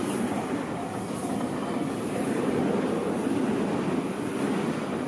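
Tobu Tojo Line electric commuter train passing at speed close by, a steady loud rumble of wheels on rail with a hiss that swells about once a second.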